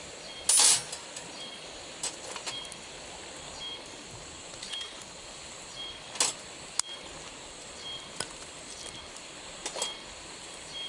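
Twig fire crackling in a small folding steel wood stove, with scattered sharp cracks and metal clinks as the wire grate and pieces of wood are set on it. The loudest is a short clatter about half a second in. A steady hiss runs underneath.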